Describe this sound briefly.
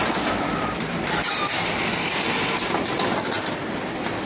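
Automatic noodle packing machine running, with a continuous irregular clatter and clicking of its moving metal parts.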